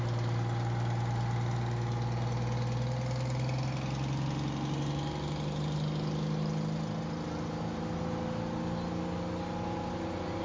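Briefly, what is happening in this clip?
Fire truck engines running as the trucks pass slowly one after another.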